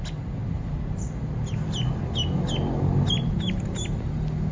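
Duckling peeping: a string of short, high peeps that slide down in pitch, coming in irregular runs of one to three a second, over a steady low rumble.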